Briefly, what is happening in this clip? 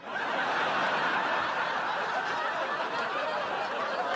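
Sitcom studio audience laughing, with scattered claps and whoops.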